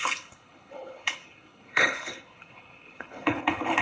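Water poured onto sugar in a stainless-steel pan, heard briefly at the start, then kitchen utensils knocking against the pan: a sharp clink about two seconds in and a run of small clinks near the end.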